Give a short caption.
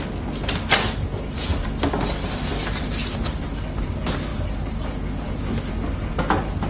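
Handling noises: irregular rustles, clicks and light knocks as hands lift and handle a paper sleeve at a shelf.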